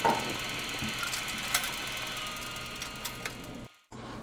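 Small electric motor of a spin coater running steadily with a whine of several fixed tones and a few light clicks. It cuts off suddenly about four seconds in.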